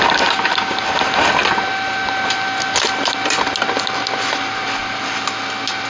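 Camera-handling noise as the camera is tilted: light rubbing and a few sharp clicks and knocks, then small plastic clicks as a hand touches the toy figure near the end, over a faint steady tone.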